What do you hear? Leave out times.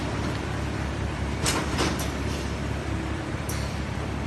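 Industrial veneer splicer machine running with a steady low hum.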